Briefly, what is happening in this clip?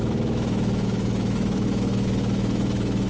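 Motorboat engine running steadily under way, heard from on board as a loud, even drone.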